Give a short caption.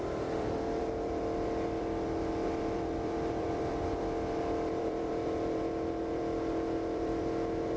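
Stock car's V8 engine running hard at high revs, heard from inside the car.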